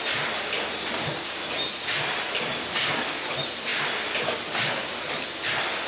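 Large vintage Snow gas engine turning over slowly, with repeated hissing puffs as the crank goes round.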